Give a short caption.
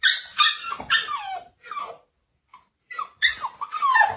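Brown spaniel puppy whining: many short, high calls, each falling in pitch, in quick runs broken by two pauses, ending in a few longer, louder falling whines.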